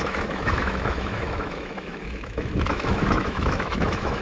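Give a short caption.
Electric mountain bike riding a sandy trail: tyre and wind noise over a faint steady hum from its Bosch motor.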